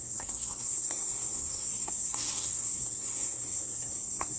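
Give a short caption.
Steady, high-pitched chorus of insects singing without a break, with scattered light crackles of leaves and twigs as people move through the brush.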